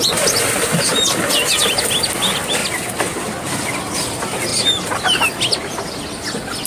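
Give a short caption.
Birds calling in the background: many short, high chirps throughout, with a few lower calls.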